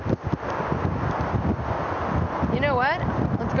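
Wind buffeting the microphone, with a few light clicks as the handle of a locked car door is pulled. A short vocal sound comes about three seconds in.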